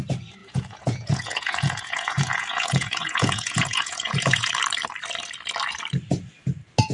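Water poured in a thin stream from a steel pot into flour in a steel bowl, splashing and bubbling for about five seconds from about half a second in. Under it runs a regular low thudding, about three a second.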